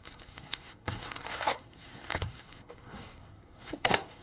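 Foil trading-card packs crinkling and the cardboard of a 2023 Bowman Hobby box rustling as the packs are lifted out and stacked, in scattered short bursts, the loudest near the end.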